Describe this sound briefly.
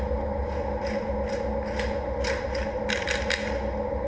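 Rapid, dense crackle of gunfire during a street battle around tanks.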